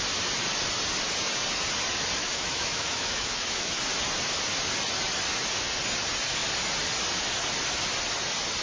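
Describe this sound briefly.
Large-bladed circular saw cutting through a thick timber beam.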